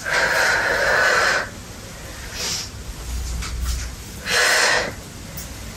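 A woman's breathing while exercising. A long breath of about a second and a half comes near the start, then a shorter breath about four and a half seconds in.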